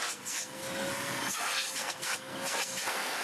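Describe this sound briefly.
Sebo Airbelt C3 canister vacuum cleaner running on a reduced power setting: a strong rush of air over a steady motor hum, the airflow louder than the motor.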